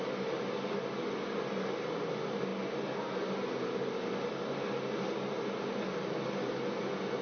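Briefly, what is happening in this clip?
A steady, unchanging mechanical drone like a running electric motor or fan, with a hum in the low-middle range.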